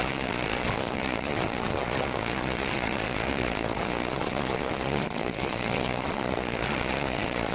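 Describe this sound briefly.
Loud, steady rush of airflow buffeting a microphone mounted on a hang glider in flight, swelling and easing slightly.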